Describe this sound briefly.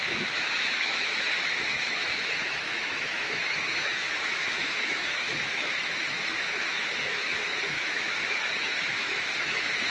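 Steady rush of water running down a rock sluice channel, an even hiss that holds at one level throughout.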